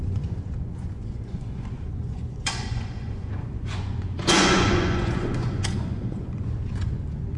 Walking inside the Invalidovna building and leaving to the park outside.
Prague, Czech Republic, 16 June